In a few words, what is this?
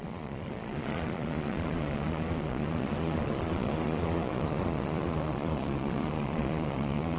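ocean waves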